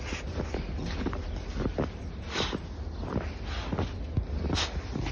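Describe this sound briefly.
Footsteps of a dog and a person walking through deep snow: many short, irregular crunches. A low steady rumble runs underneath.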